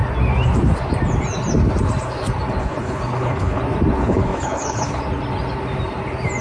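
Small birds chirping in short falling calls over a faint steady hum, with soft scrapes of a plastic spreader working body filler onto the narrowboat's steel side.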